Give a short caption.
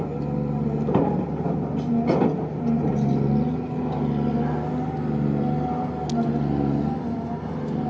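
A steady motor hum, with occasional sharp clicks and scrapes from hands digging in dry, crumbly soil.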